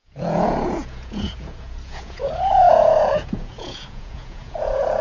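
Cougar vocalizing: three rough calls about two seconds apart, the middle one the longest and loudest, rising then falling in pitch.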